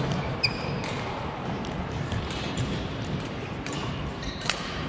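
Badminton rally on an indoor court: sharp clicks of rackets striking the shuttlecock, mixed with footsteps and a short shoe squeak on the court floor, over the echoing background of other games in the hall.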